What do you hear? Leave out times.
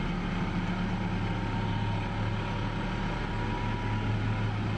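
Diesel engine of a light dump truck running with a steady low drone while its hydraulic hoist tips the loaded bed.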